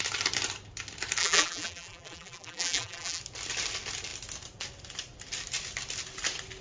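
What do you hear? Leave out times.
Clear plastic bags of diamond painting drills crinkling as they are handled and sorted by hand, in irregular rustles.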